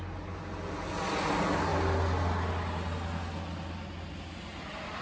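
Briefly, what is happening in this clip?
A car driving past.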